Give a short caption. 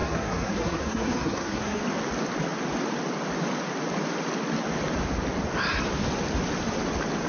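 Steady rushing of shallow stream water flowing below a spillway.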